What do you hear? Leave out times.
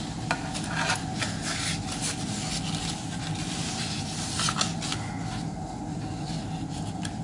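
Handling noise from fingers rubbing and scraping a thin servo wire and its small plug against the foam wing and fuselage of a micro RC airplane. Scattered light clicks and rustles sit over a steady low background hum.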